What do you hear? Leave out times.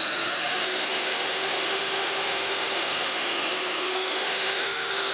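Ryobi 10-inch sliding compound miter saw (TSS103) switched on.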